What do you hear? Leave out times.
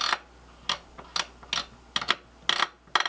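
Screwdriver working the CPU heatsink's screws in a Dell PowerEdge T320 server.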